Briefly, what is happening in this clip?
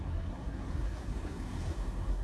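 Vehicle driving along a road: steady low rumble of engine and tyres.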